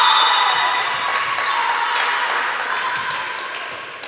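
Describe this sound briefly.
Indoor volleyball match: the ball is struck and hits the court again and again, with shouting and voices ringing through the sports hall.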